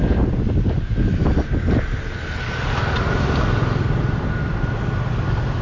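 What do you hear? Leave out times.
Wind buffeting the microphone.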